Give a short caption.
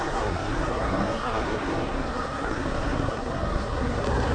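Motorcycle riding noise picked up by a clip-on mic: the bike's engine running with tyre and road noise on rough concrete, as a steady low rumble, with a truck's engine close ahead in traffic.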